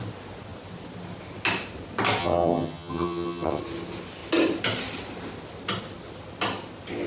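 Whirlpool AWS 71200 front-loading washing machine starting its cycle: about six sharp clicks from the machine as the program starts. Near the end a low mechanical hum builds steadily as the machine begins its load-sensing stage.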